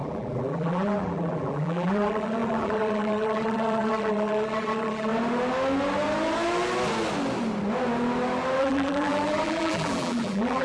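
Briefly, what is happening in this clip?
Toyota Supra's 1500 hp turbocharged 2JZ inline-six running a full-throttle pull on a chassis dyno.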